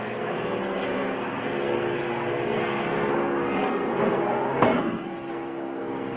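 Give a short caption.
A steady droning hum runs throughout, with a few thuds of bodies falling onto the training mat during aikido throws.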